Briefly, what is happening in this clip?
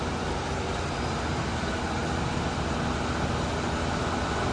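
Mitsubishi Fuso truck's diesel engine revving under heavy load as the truck crawls through deep mud.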